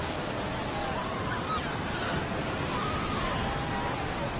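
Ocean surf breaking and washing over the shore, a steady rushing of water without a break.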